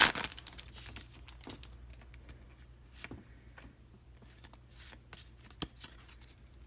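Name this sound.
card pack wrapper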